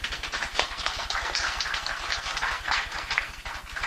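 A small audience clapping: a dense, irregular run of claps, over a steady low electrical buzz.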